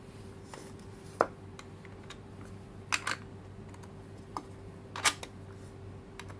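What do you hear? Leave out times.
Plastic Mondrian Blocks puzzle pieces being picked up and set down one by one into the plastic grid tray of the case: about fifteen sharp clicks and taps at irregular intervals, over a faint steady hum.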